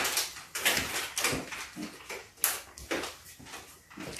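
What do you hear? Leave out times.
Close eating noises: chewing and mouth sounds, with a fork clicking and scraping in a plastic container. The sounds come in irregular short clicks and hissy bursts.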